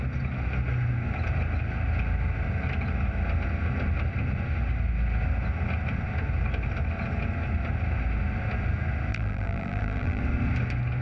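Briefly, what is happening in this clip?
Onboard sound of a dirt-track race car's engine running at low revs, its pitch rising and falling a little with light throttle.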